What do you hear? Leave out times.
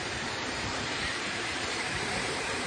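5-inch gauge coal-fired live-steam model of a Britannia locomotive running on its track: a steady hiss of steam mixed with the running noise of the wheels on the rails, without distinct separate beats.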